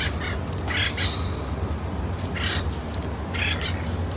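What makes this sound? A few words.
parrot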